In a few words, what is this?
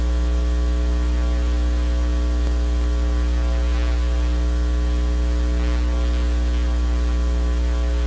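mains hum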